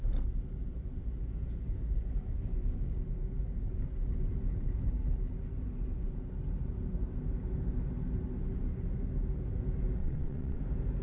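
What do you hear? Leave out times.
Car engine and road noise heard from inside a moving car, a steady low rumble.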